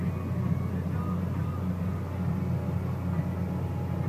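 Tour boat's engine running with a steady low drone.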